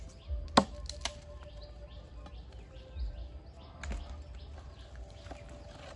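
Knife or cleaver chopping on a wooden cutting board: a handful of sharp, irregular strokes, the loudest about a second in.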